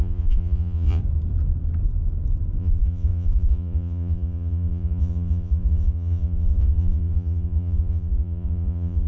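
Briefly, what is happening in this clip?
Car driving, with a steady low rumble of engine and road noise heard from inside the cabin.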